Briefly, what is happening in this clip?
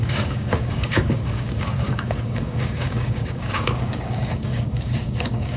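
Scattered soft rustles, scrapes and clicks of a fabric dog bootie being pulled onto a dog's hind paw and handled, over a steady low hum.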